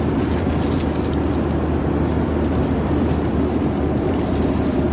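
Steady loud rumble with a deep, even hum underneath: the running noise inside a moving vehicle's cabin.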